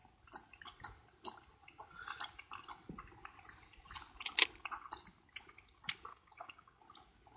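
A calf sucking milk from a nipple bottle: irregular wet slurping and smacking at the nipple, with one sharp smack about four and a half seconds in.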